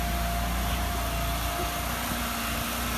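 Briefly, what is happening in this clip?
Stand-on compact tracked loader's small engine running steadily, fading as the machine drives away.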